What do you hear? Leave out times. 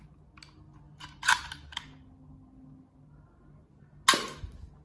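Plastic toy dart pistol being handled and fired with suction-cup darts: a string of about ten sharp clicks and snaps, three of them much louder than the rest.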